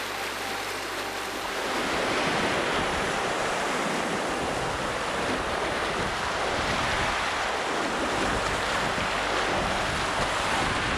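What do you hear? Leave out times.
Whitewater rapids rushing and churning, heard up close from a canoe running them, with wind rumbling on the microphone.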